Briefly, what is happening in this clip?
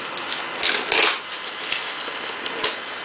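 Plastic shrink wrap being cut and torn off a cardboard box of trading cards: irregular crinkling and tearing with scattered sharp clicks and taps of the box being handled.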